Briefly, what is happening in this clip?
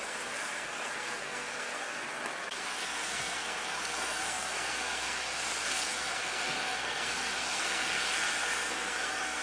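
Compact tractor's engine running steadily as it tows a lawn roller over the turf.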